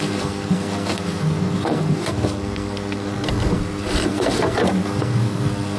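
Plastic back cover of a CRT television being handled and fitted into place: scattered knocks and scrapes of plastic, busiest about three and a half to four and a half seconds in, over a steady low hum.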